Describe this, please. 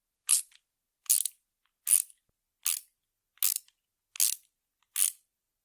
Ratchet Wrench Avg Speed Multiple
A socket wrench ratcheted at an average speed. 2 more variations of this sound can be found in the same pack "Tools". Those are at a slower and faster speed.
changing, repair, wrenching, cranking, ratcheting, mechanic, tire, worker, mechanical, ratchet, tool, spanner, tools, wrench, socket, metal, working, crank